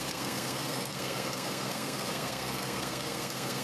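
Trencher running steadily, its engine and moving digging chain cutting a narrow, deep trench in the soil.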